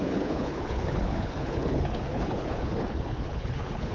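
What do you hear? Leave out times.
Sea waves breaking and washing over breakwater rocks, surging louder every so often, with wind buffeting the microphone.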